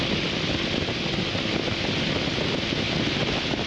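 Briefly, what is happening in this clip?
Wind rushing over the microphone, mixed with road and engine noise from a 2003 Harley-Davidson V-Rod's liquid-cooled Revolution V-twin cruising at a steady speed. There is no revving or gear change; the level and pitch hold steady throughout.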